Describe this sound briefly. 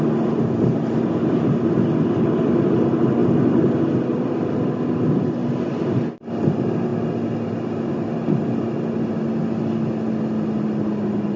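Car driving at a steady pace: a continuous drone of engine and road noise with a steady low hum.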